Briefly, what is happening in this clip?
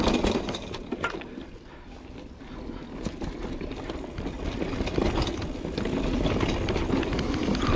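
Mountain bike riding down a downhill trail: tyres rumbling over rough ground and the bike rattling over bumps, the noise rising and falling in level.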